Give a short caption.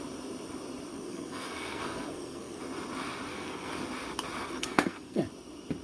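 Butane blow torch flame hissing steadily while it heats a brass pump tube.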